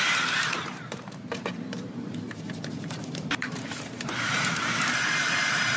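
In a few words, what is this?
heat gun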